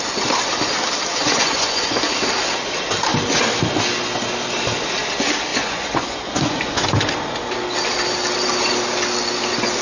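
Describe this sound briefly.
Automatic jar filling and capping machinery running: a steady mechanical noise with frequent sharp clicks and knocks of the capping heads, pneumatic parts and glass jars on the conveyor.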